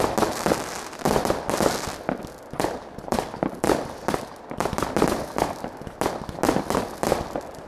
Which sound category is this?
Soundscapes > Urban